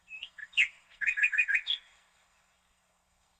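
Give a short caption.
Birdsong of quick chirps and short trills.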